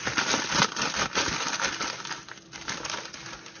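Plastic mail packaging crinkling and crackling irregularly as it is handled and opened by hand.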